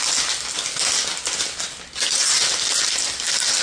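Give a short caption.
Wrapping paper crinkling and rustling as a gift is unwrapped by hand.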